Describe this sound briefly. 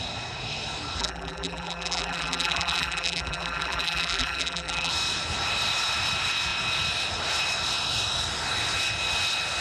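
F-35A Lightning II's Pratt & Whitney F135 turbofan running at low power with the jet on the runway: a loud, steady jet whine of several high tones over a rumble.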